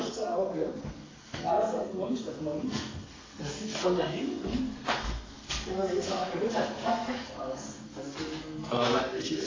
Ein Bild macht durch, Der Kanal, Weisestr. 59
Die Maler während der Entstehungsphase des Triptychons, Freitag nacht, im Kanal, Prozessgalerie.
Deutschland, European Union